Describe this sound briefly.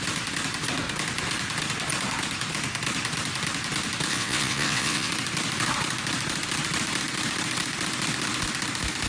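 Speed bag punched at high speed, rattling against its wooden rebound platform in a continuous rapid drumroll of hits.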